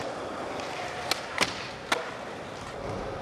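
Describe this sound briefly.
Skateboard wheels rolling on a smooth concrete floor, broken by sharp clacks of the board popping and landing, several times over.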